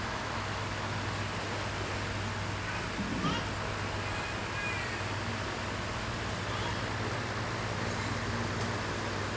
Khok Lo, Mueang Trang, Trang, Thailand - drone log 08/03/2013
fan, trang airport
(zoom h2, binaural)